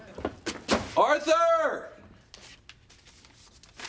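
Brown paper grocery bag rustling and crinkling as groceries are taken out, with a short vocal sound, rising then falling in pitch, between one and two seconds in.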